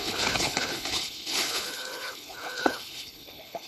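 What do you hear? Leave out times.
Chickens clucking: a handful of short, level-pitched calls over a faint noisy background that fades away.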